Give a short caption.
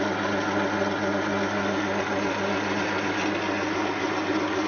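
Small metal lathe running steadily under power feed, its motor and gear train humming while the tool takes a coarse cut along a cast brass bar.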